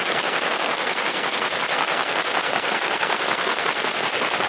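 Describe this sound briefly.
Fiber laser engraving the steel head of a sledgehammer: a steady, dense crackling buzz as the pulsed beam ablates the metal.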